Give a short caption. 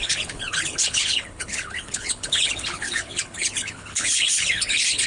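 A flock of budgerigars chirping and chattering: a dense, high-pitched twittering that swells and fades without pause.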